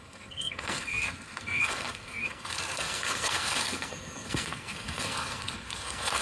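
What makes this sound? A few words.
banana leaves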